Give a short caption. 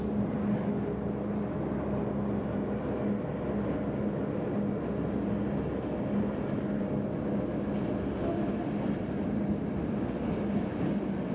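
OSE Class 220 diesel-electric locomotive hauling an Intercity train, its engine running with a steady hum as it approaches and passes.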